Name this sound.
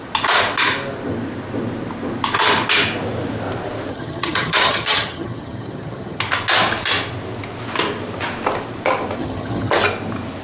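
toy projector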